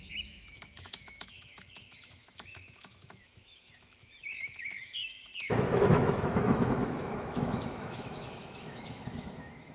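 Birds chirping in short repeated calls with scattered sharp clicks. About five and a half seconds in, a rumble of thunder starts suddenly and slowly fades while the chirping goes on.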